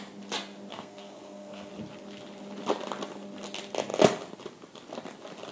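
Packaging of a pair of foot-liner socks being crinkled and torn open by hand: irregular rustles and clicks, loudest about four seconds in.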